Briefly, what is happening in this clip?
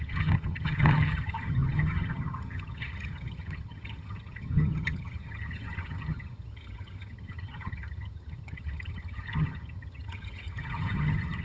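Water gurgling and splashing against the nose of a paddleboard on a lake.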